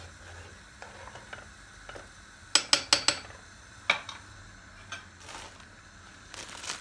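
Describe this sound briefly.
A gas hob's burner igniter clicking rapidly as the knob is turned, with quick runs of sharp clicks again later, among light clinks of a stainless steel pot and utensils.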